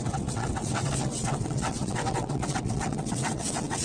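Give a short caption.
Pen nib scratching across paper in quick, repeated line and hatching strokes, over a low steady hum.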